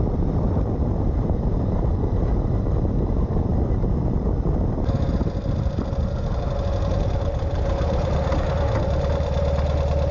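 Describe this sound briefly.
Ural Gear Up sidecar motorcycle on the move, heard from under its chassis: the air-cooled boxer twin running under loud, steady road and wind rush.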